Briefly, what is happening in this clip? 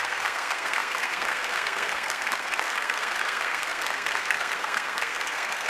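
Audience applause.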